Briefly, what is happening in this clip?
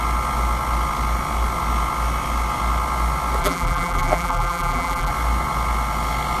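Electric stand mixer running steadily with a whir and a low throb as its beater works powdered sugar, meringue powder and a little water into royal icing.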